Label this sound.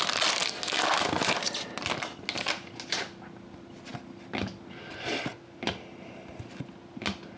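card pack wrapper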